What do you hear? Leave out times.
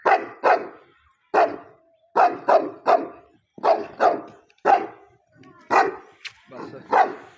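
A large dog barking repeatedly.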